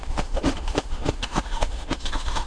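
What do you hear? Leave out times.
Close-miked crunching and chewing of frozen white ice pucks, a dense, continuous run of sharp crackles and cracks as the ice is bitten and ground.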